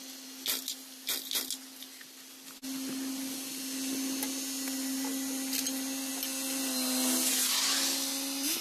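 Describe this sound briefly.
Stihl HS 46 two-stroke petrol hedge trimmer running at full throttle as it cuts the hedge, the throttle briefly let off and reopened several times.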